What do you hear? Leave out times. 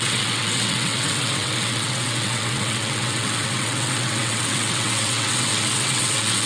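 HO scale model double-stack train's well cars rolling steadily past on the track, a continuous rolling noise of small wheels on rail over a steady low hum.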